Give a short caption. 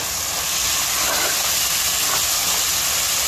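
Tomato, onion and bell-pepper masala sizzling steadily as it fries in a pot, with a few sharp taps of a spatula against the pot.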